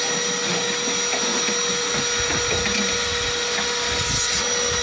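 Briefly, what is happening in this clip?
Vacuum cleaner running steadily with a constant whine and hiss of suction, and occasional knocks as the nozzle works over the car's boot floor.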